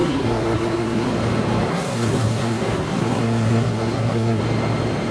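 Keihan 10000 series electric train standing at a platform, its onboard equipment giving a steady hum. About two seconds in, a sudden hiss starts and slowly dies away.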